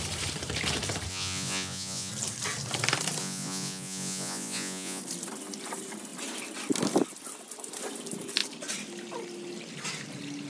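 Water from a garden hose splashing and trickling over a dog's wet coat and onto concrete as the dog is rinsed, with a short louder sound about six and a half seconds in.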